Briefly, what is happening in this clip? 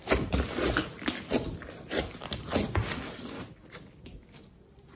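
Thick glossy slime with clay, glitter and foam beads mixed in, pressed, stretched and folded by hand, giving dense sticky crackles and pops. The crackling comes in stretches with two short quiet pauses.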